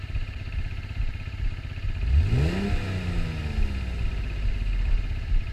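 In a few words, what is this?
motorcycle engine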